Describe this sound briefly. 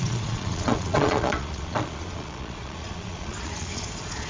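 Battered spine gourd bajjis sizzling in hot oil, a steady hiss.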